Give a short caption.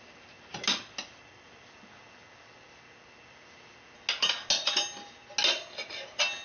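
Metal tyre irons clinking and knocking against a spoked motorcycle wheel's rim while the tyre bead is levered onto it by hand.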